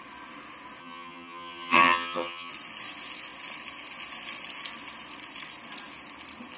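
Cooking oil poured from a small steel cup into a hot, still-wet stainless steel pot: a sudden loud sizzle about one and a half seconds in, then steady sizzling and spattering.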